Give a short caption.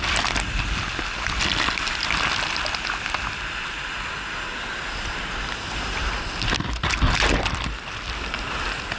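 Sea water rushing and splashing around a Romany Classic sea kayak as it is paddled and surfed through breaking waves, with paddle strokes in the water.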